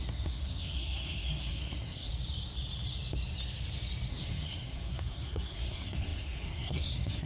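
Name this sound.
bird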